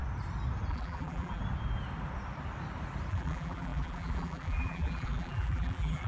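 Outdoor ambience: a steady low rumble with small birds chirping now and then, a few short calls about one and a half, four and a half and five and a half seconds in.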